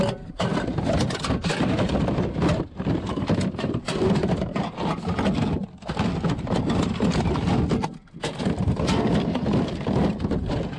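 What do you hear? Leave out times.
Plastic drink bottles, metal cans and clear plastic clamshell containers clattering and crinkling as gloved hands rummage through a plastic recycling bin, in a dense run of sharp knocks and rustles.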